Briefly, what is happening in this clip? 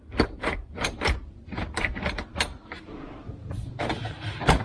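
Hard plastic dishwasher base parts being pulled and handled: a long run of sharp clicks and knocks at uneven spacing.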